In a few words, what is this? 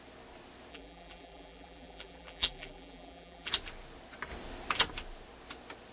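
record changer mechanism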